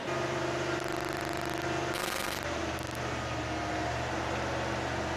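Construction-site machinery: an engine running steadily at a low pitch, with two short bursts of rapid mechanical hammering a second or two in and a brief third one just after.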